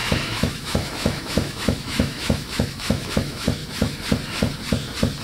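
Light, rapid tapping of a massage therapist's knuckles on the glute muscles through a sheet, about five even strikes a second: percussion to reactivate the muscle.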